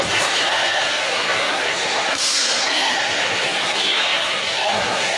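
Karate students working in pairs: scattered sharp slaps of hands on partners' uniformed arms and shoulders, with cotton uniforms snapping on fast strikes. One crack about halfway through is the loudest, over a steady murmur of many voices.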